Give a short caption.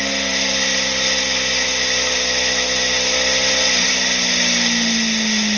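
2015 Yamaha YZF-R3's 321 cc parallel-twin engine running hard, heard from the bike's onboard camera.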